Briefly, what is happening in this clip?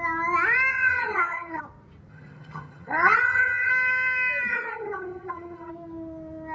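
Grey short-haired cat yowling at a hand reaching toward it: long, drawn-out wails that rise and fall in pitch.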